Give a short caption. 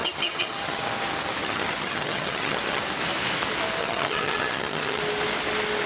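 Heavy rain pouring onto a paved street, a steady hiss, with cars driving along the wet road.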